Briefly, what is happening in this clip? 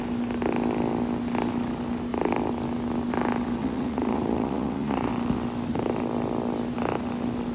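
Persian kitten purring faintly and steadily, pulsing in an even rhythm, while being brushed and stroked.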